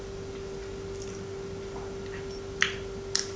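Low room tone with a faint steady hum. In the last second or so come three short faint clicks: lip smacks from eating Nutella and licking it off the fingers.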